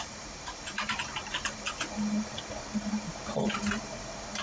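Computer keyboard typing: irregular light key clicks, over a faint steady hum, with a brief vocal sound a little past halfway.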